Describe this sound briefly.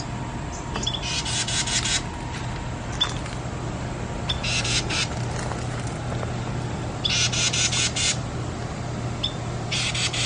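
Carolina wren calling in repeated bursts of rapid chattering notes.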